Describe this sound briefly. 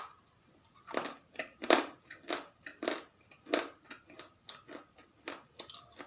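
Close-miked chewing and crunching of crisp food.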